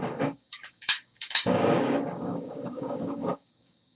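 A long butane lighter clicks sharply a few times about a second in, then gas rushes from a propane torch head for about two seconds and cuts off suddenly without catching into a flame. The gas flow may be set too high to light.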